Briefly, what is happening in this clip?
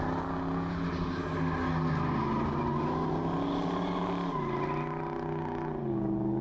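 Drift car engine revving up and down over and over as the car slides through the course, with its spinning rear tyres squealing.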